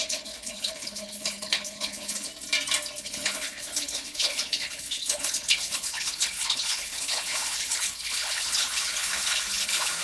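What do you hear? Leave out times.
Water being poured into a large metal cooking pot.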